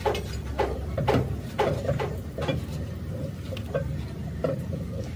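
Irregular short knocks and clicks, about two a second, over a steady low hum.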